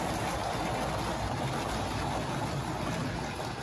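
A Wrenn model steam locomotive running on Tri-ang Super 4 track while hauling Pullman coaches: a steady rumble of the motor and the wheels on the rails, growing slightly fainter towards the end as the train moves away.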